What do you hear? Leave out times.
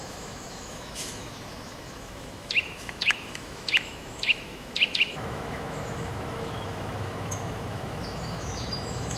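A small bird giving sharp, dry clicking calls in quick irregular runs, like someone typing on a manual typewriter.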